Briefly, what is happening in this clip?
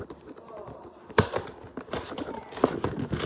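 Lunchables package being handled and opened.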